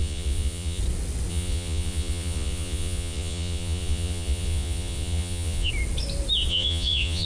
Soundscapes > Nature
Summer meadow - Houghton Lodge
The recorder was placed in the long light brown grass and you can hear insects chirping, a bird occasionally singing and a couple of fat pigeons fly over. About a minute in, the insects slow down with the noise and a gentle breeze runs over the recorder. It was hot, about 25 degrees C and very peaceful. Zoom H1e - clippy mics, slight low-cut.
ambience, birds, breeze, dry, field, field-recording, gardens, heatwave, hot, houghton, insects, lodge, meadow, nature, relaxing, summer, uk